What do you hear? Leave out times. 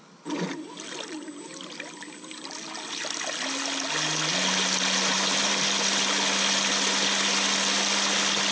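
Radio-controlled jet boat's battery-powered motor driving its water-jet pump in a pump-pressure water test, the jet of water spraying and splashing across the pool with a steady motor whine under the hiss.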